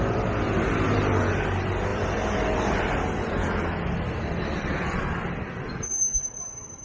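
Street traffic: a motor vehicle running close by, its noise dropping away suddenly about five and a half seconds in, then a thin high squeal lasting about a second and a half.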